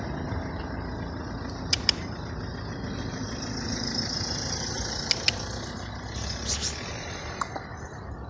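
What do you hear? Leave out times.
Road traffic: a motor vehicle's engine running steadily, with a few short sharp clicks scattered through.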